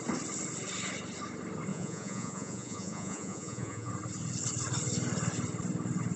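Steam tank locomotive running on the adjacent track, a steady low rumble with a hiss over it, getting slightly louder near the end.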